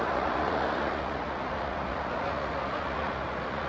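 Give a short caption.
Cessna Citation Longitude's twin turbofan jet engines: a steady rushing noise without a clear pitch, holding level throughout.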